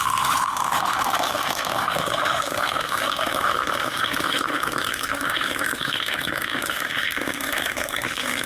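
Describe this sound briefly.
A plastic pack of dry tapioca pearls is torn open and handled, crinkling and clicking.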